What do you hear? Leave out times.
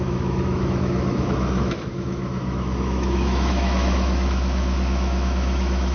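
John Deere diesel engine of a TSE cable puller running steadily, driving the machine's hydraulic pump.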